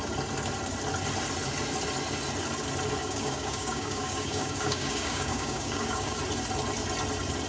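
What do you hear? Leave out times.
Beko front-loading washing machine in its wash cycle: the drum turns laundry through sudsy water with a steady sloshing and motor hum.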